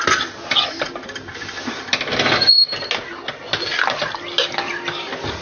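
Metal spoon stirring thick sambar in a stainless steel pressure cooker, clinking and scraping irregularly against the pot's sides, with a brief dropout a little before the middle.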